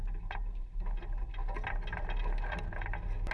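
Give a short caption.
A Mirror sailing dinghy under way, heard from a camera on its boom: wind rumbling on the microphone and water washing along the hull, with a steady clatter of quick knocks and rattles from the boat's fittings and rigging.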